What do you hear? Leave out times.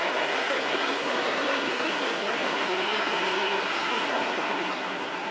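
Two diesel locomotives running light, an SM42 shunter coupled with an ST44 (M62-type) freight locomotive, passing close by with engine and wheel noise.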